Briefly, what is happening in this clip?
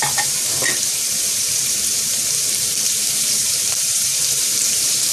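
Shredded cabbage and carrot sizzling in ghee in a metal frying pan, a steady hiss, with a few short clicks and scrapes as a slotted spatula turns them against the pan.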